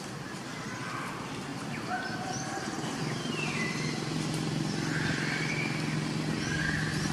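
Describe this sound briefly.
Outdoor tree ambience: scattered short high animal chirps and small clicks over a steady hiss.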